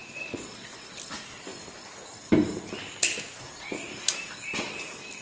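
Hand wire strippers clicking and snipping on the insulated conductors of an extension cord, a few sharp clicks with lighter ticks and handling noise between them.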